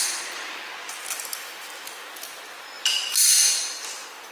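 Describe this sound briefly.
Metal kitchen scissors snipping pieces of banana cake.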